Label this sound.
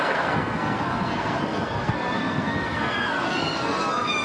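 siren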